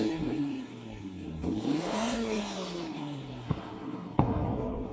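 A Mercedes 190 engine is revved twice, its pitch climbing and then falling away each time. About a second and a half later come two sharp pops from the exhaust flamethrower kit.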